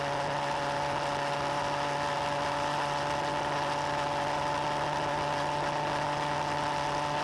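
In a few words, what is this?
pulse jet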